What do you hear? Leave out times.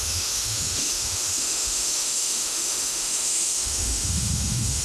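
Waterfall's rushing water heard as a steady, even hiss.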